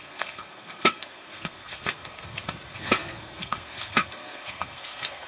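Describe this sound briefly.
Footsteps splashing through shallow water running over a rocky riverbed.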